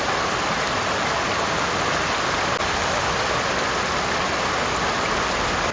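Floodwater rushing and spilling over a ledge into a flooded underpass, a steady, even rushing. It cuts off abruptly near the end.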